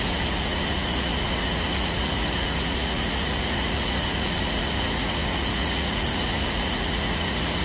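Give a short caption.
Steady electrical hum and hiss with a set of faint high-pitched whine tones, unchanging throughout, typical of line noise on an aircraft's radio and intercom audio feed.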